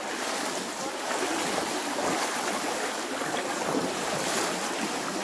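Rain-swollen creek rushing fast and steadily, its water churning around the legs of a person wading through it.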